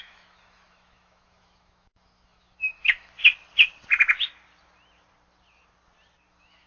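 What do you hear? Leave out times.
A small bird chirping in four short bursts of quick, repeated trilled notes.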